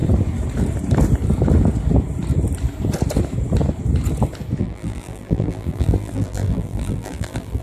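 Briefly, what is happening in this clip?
Continuous low rumbling and rustling noise with scattered clicks.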